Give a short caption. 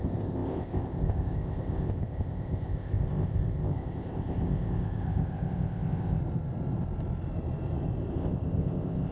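Motorbike engine running steadily at road speed, with heavy wind noise on the microphone.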